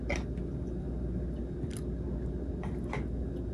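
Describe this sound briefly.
A few faint, short clicks over a quiet, steady low hum: a metal spoon tapping against a ceramic bowl as minced garlic is added to fish sauce.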